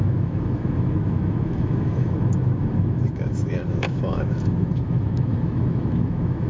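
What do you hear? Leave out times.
Steady low road and engine rumble heard from inside a moving car's cabin at highway speed.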